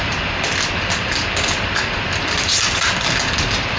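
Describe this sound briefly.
Foil trading-card pack wrapper crinkling and tearing as gloved hands peel it open: an irregular crackle with scattered sharper crinkles.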